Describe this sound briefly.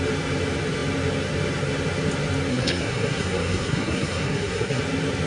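Steady hum of a kitchen exhaust fan, with a few light metallic clinks from a metal kakiage ring mould and utensils knocking against a pot of frying oil.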